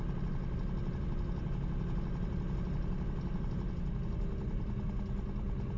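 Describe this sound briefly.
A John Deere farm machine's diesel engine runs steadily, heard from inside its cab as it drives.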